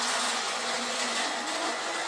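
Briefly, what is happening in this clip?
A motor running steadily, giving a whirring hiss with a hum.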